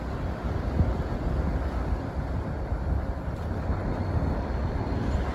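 Steady road and engine rumble of a moving vehicle, heard from on board.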